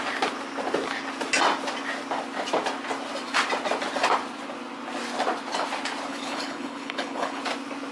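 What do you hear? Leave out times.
Husky puppies scuffling over a rope toy on a vinyl floor: scattered clicks and scrapes of claws and the tugged toy.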